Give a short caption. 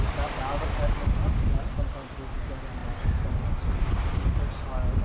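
Wind buffeting the microphone in loud, uneven gusts on the deck of a tall ship under sail, its motor off, with harbour water washing along the hull.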